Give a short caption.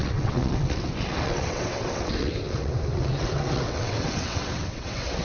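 Wind rushing over an action camera's microphone and a snowboard scraping over hard, icy snow while riding down a piste. Loud and steady.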